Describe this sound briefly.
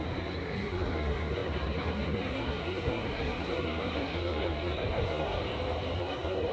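Inside a Tokyu 8500 series electric train pulling away and gathering speed: a steady running rumble, with the whine of the traction motors slowly rising in pitch as it accelerates.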